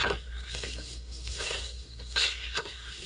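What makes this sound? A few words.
paper pages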